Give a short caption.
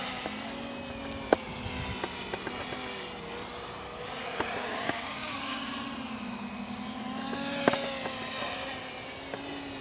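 Quadcopter with Sunnysky X2212 980Kv brushless motors flying and hovering, its propellers giving a steady whine whose pitch wavers up and down as the motor speeds shift. A few sharp clicks stand out.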